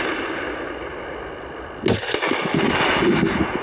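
Over-and-under shotgun firing at a crow overhead: one loud report about two seconds in, with a second sharp crack a quarter second later.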